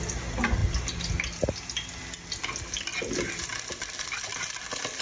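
Chopped onion and garlic sizzling steadily as they hit hot cooking oil in a steel pot, with light clicks and knocks of chopsticks scraping them off a wooden cutting board.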